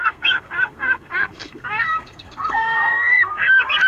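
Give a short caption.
Gulls calling.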